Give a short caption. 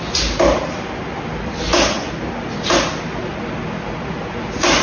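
Water spinach stems being snapped by hand, five short sharp snaps at uneven intervals.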